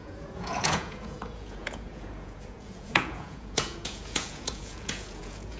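Irregular light clicks and knocks, about eight in all and bunched in the second half, the sharpest a little past the midpoint, with a brief rustle about half a second in.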